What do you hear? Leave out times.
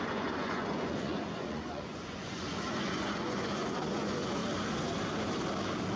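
Jet engines of a Boeing 787-10 airliner on final approach with gear down: a steady jet noise with a faint steady whine over it.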